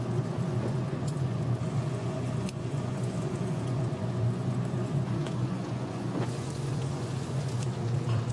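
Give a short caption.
Pork sizzling on a grill over a steady low hum, with scattered short clicks and taps.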